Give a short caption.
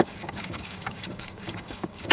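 Hands kneading a marzipan and chopped-nut mixture in a stainless steel bowl: irregular light clicks, taps and squishes as fingers press the mass and knock against the metal.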